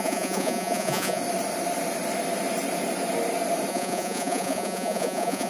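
Steady machinery hum with a constant mid-pitched whine and a hiss above it, unchanging throughout, with a faint tick about a second in.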